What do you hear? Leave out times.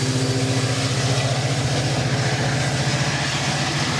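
Metra commuter train passing: bilevel coaches roll by over a steady drone from the diesel locomotive.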